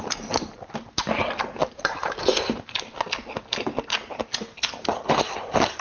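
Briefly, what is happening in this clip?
A person slurping Neoguri ramyun noodles in several long, noisy pulls, with rapid wet chewing clicks between them, close to the microphone.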